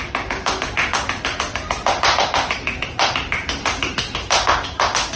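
Quick, uneven series of sharp taps from a barber's open hand striking the top of a person's head during a head massage, about four or five a second.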